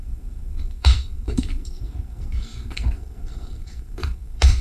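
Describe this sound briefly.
Small precision screwdriver clicking and scraping against a die-cast metal toy truck cab and its plastic window insert as it is handled. About seven sharp clicks come at uneven intervals, with faint handling noise between them.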